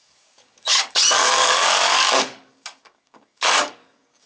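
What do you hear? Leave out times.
Cordless drill driving screws into timber in repeated runs.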